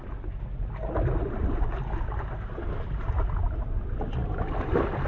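A hooked striped bass thrashing at the surface beside the boat's hull, making irregular splashes over a steady rush of wind and water.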